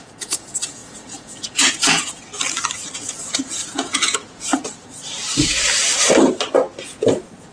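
Cardboard packaging being handled and opened: scattered taps and clicks of the box and its flaps, with a longer rubbing scrape about five and a half seconds in as the inner box slides out of its sleeve.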